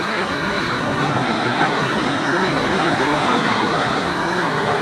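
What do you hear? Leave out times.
Sea surf breaking and washing on the shore, a steady rushing that swells and eases with the breakers.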